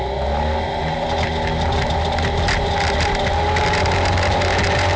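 Polaris RZR side-by-side's engine running steadily under throttle as it drives a rough dirt trail, heard from inside the cab. Frequent rattles and knocks from the machine jolting over the ground start about one and a half seconds in.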